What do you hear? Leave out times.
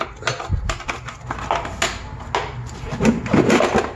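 Hand-work noises on car parts.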